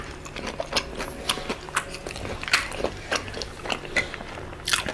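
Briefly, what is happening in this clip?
Close-miked chewing of sauce-coated boneless fried chicken: a dense, irregular run of small clicks and crackles.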